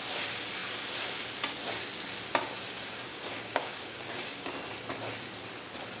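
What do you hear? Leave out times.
Tomato-and-spice masala sizzling in oil in a metal kadhai while a slotted steel spatula stirs it, its edge now and then clicking against the pan.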